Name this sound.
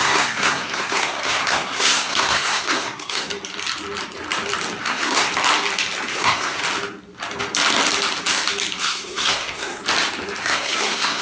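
chip packet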